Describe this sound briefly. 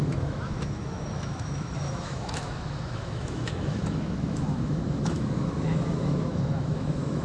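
Steady low rumble of street traffic, with a few scattered sharp clicks and knocks.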